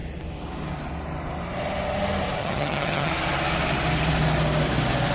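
Diesel engine of a Tata tipper truck getting louder as it drives past close by, with a rising rush of tyre and road noise on the gravel track.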